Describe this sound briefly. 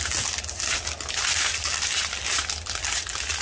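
Clear plastic bags of diamond-painting resin drills crinkling and rustling as they are handled and shuffled across the table, a continuous run of crackly rustles.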